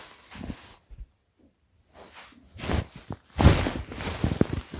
Sound effects > Objects / House appliances
sheets sound
Moving with sheets fabric.
fabric, cloth, pillow